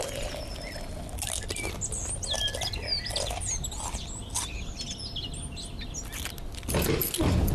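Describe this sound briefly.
Birds chirping in short, scattered calls over a low background rumble.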